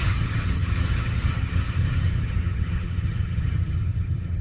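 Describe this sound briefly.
Wind rushing over the microphone of a hood-mounted camera, over a deep steady rumble of a car's road and engine noise at speed.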